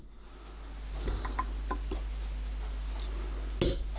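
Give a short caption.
A pointed prick punch tapped with a light hammer into a 316 stainless steel plate to mark hole centres. There are three pairs of sharp metallic taps.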